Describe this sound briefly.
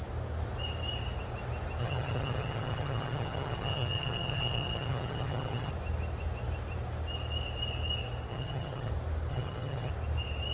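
Outdoor ambience.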